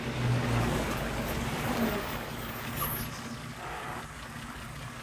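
A 1930s saloon car's engine running as the car rolls slowly along a gravel drive, a steady low hum and rumble.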